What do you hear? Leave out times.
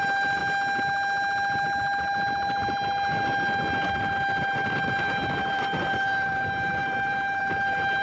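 Fire truck's siren blaring from the roof-mounted horn speakers right beside the microphone, held on one steady, unwavering tone over the rumble of the truck's engine and road noise.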